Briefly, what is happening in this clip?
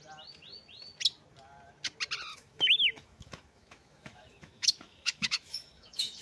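Oriental magpie-robin singing vigorously in short phrases: quick runs of chirps, short whistles and a rising whistle, with brief pauses between phrases.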